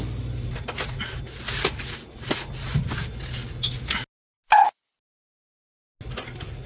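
Low steady hum from an open oven, with scattered light clicks and ticks. About four and a half seconds in comes one sharp knock; the sound then drops out for about a second and a half before the hum returns.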